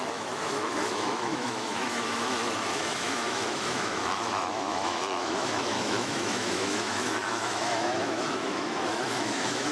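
Sidecar motocross outfit engines revving hard as they race over a dirt track, their pitch rising and falling without a break.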